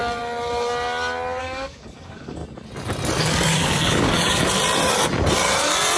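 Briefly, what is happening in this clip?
Drift cars' engines revving hard at high rpm, in several short clips, the pitch climbing and dropping with throttle and gear changes, with tyre squeal. One of them is a V8 ute with a supercharger poking through its bonnet.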